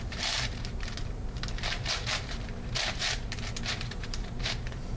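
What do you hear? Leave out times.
ShengShou 8x8x8 puzzle cube being turned rapidly by hand in a speedsolve: plastic layers clicking and clacking in quick, irregular runs, with brief pauses between bursts of turns.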